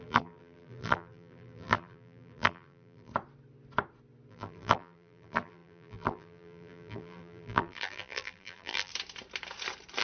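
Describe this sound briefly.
Chef's knife chopping a zucchini on a wooden cutting board.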